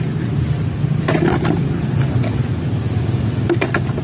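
A muddy toy truck knocking and clicking against concrete several times as it is handled and set down, in two clusters about one and a half seconds in and near the end, over a steady low hum.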